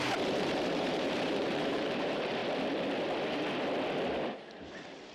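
Loud steady roar of a jet airliner landing, dropping away sharply about four seconds in.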